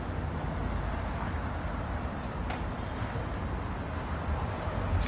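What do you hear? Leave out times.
Steady city street traffic: a continuous wash of car and engine noise with a low rumble, with no single vehicle standing out.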